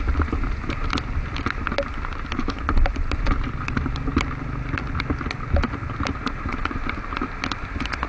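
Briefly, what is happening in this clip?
Heavy rain: a steady hiss of rain on a wet street, with frequent, irregular sharp taps of drops landing close to the microphone.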